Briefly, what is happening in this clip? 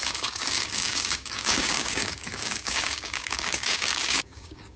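Plastic overwrap of a microwave popcorn bag being crinkled and torn open by hand.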